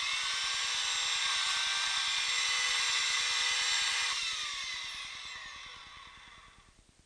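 Electric chainsaw starting instantly and running at full speed with a steady high whine. About four seconds in, the trigger is released: the motor winds down, falling in pitch, and fades out.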